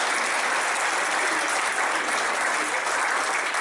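A roomful of people applauding, a steady round of clapping that holds level throughout.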